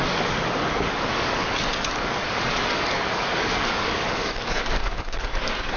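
City street traffic noise, steady and loud, with a few sharp clicks and a deep low rumble that swells from about four seconds in.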